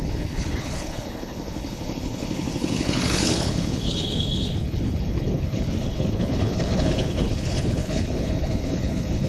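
Motorcycle riding along a road at steady speed, its engine and road rumble heard from on the bike.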